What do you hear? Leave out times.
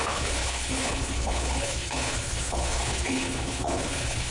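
Chopped vegetables sizzling in oil in a metal kadhai while a wooden spatula stirs them. The spatula knocks and scrapes against the pan at irregular intervals over a steady sizzle.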